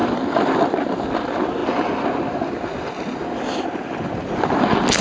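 Wind rushing over the camera microphone while riding down a groomed ski slope, mixed with the hiss of snow sliding under the rider, and a short sharp scrape on the snow near the end.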